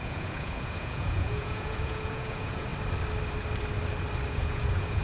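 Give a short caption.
Steady rain falling on surfaces, with a low rumble underneath.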